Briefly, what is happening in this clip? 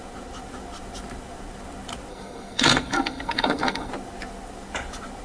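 Felt-tip marker scratching and squeaking on paper in short strokes while handwriting.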